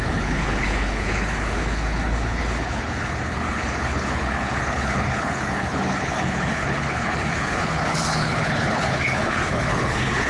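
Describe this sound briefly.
Heavy road traffic: diesel lorries, cars and vans passing close by, a continuous mix of engine noise and tyre noise.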